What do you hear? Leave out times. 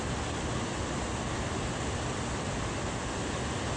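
Steady rush of water below a hydroelectric dam, with a low hum underneath.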